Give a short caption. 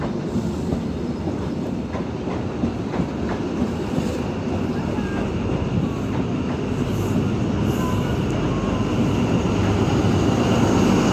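Blue Pullman passenger train rolling along the platform, its wheels clicking over rail joints with faint wheel squeal.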